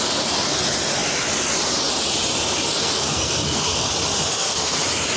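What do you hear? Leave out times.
Pressure washer spraying a jet of water onto a car's paintwork.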